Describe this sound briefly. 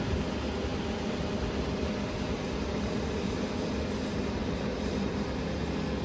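Heavy diesel harvest machinery running steadily in a wheat field: a constant engine drone with a steady low hum under even mechanical noise, unchanging throughout.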